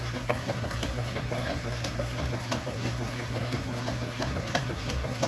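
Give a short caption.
Kenmore Ultra Fabric Care top-load washer with a KitchenAid Dual Action Agitator running, a steady motor hum under a dense, even clatter of water and mechanism.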